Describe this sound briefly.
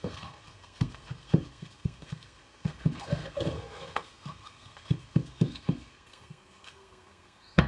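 Wet clay and sand being mixed in a wooden box with a metal tool.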